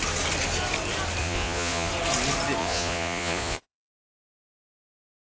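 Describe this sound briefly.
Outdoor street-stall ambience with voices talking and general street noise, with a few light clicks.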